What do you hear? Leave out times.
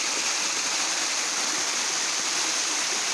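A small forest stream cascading over rocks in a low fall, a steady rush and splash of water.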